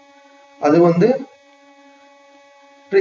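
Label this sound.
speech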